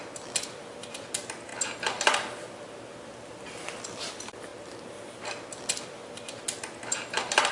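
Irregular metal clicks and clinks of an adjustable wrench working the axle nuts of a Shengyi SX2 rear hub motor as they are tightened, over a faint steady hum.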